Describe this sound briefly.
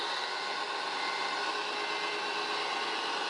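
Radio-controlled Liebherr mobile crane's electric winch and gears whining steadily as the hook is lowered.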